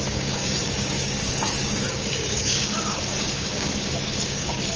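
Chopped onions sizzling in hot mustard oil in a pan: a steady frying hiss, briefly louder at the start as they go in.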